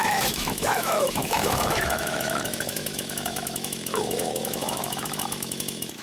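Chainsaw engine revving, its pitch rising and falling, loudest in the first two seconds and then running lower and quieter.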